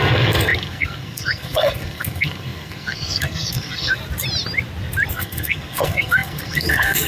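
Young francolin (teetar) chicks peeping: many short, soft high peeps scattered throughout, with a few louder calls mixed in.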